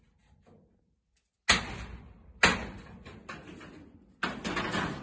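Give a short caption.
Corrugated sheet-steel cladding banging and rattling as it is stripped off a steel shed.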